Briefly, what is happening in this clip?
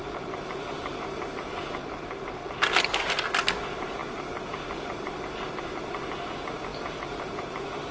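Slide projector running with a steady fan and motor hum.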